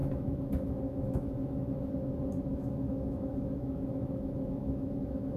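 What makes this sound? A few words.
keyboard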